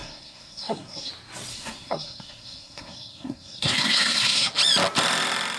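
Cordless drill driving screws into a wooden board, running in two short bursts about four seconds in, its motor whine wavering under load.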